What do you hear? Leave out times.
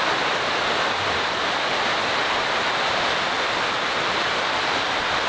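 Heavy rain pouring down in a steady, loud hiss.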